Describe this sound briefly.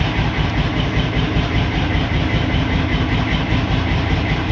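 Machinery running steadily with a fast, even pulsing beat.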